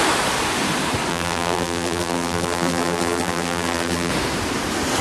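Small waves breaking and washing up onto a sandy beach, a steady surf wash that swells a little midway through.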